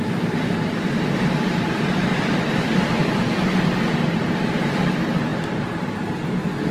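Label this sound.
ship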